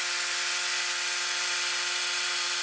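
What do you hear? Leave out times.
Woodland Mills portable band sawmill running steadily, its engine under load as the band blade rips a long log into 2x10 boards.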